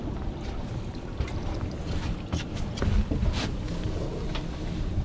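Wind buffeting the microphone on an open boat at sea, a steady uneven rumble, with a few short clicks and taps scattered through it.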